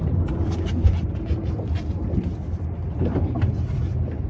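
Steady low rumble with scattered knocks and clatters from someone moving about and handling things on a fishing boat's deck.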